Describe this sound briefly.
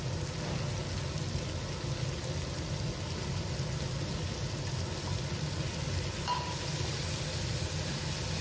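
Shallots and chillies frying in oil in a pan, sizzling steadily as a wooden spatula stirs them, over a steady low hum.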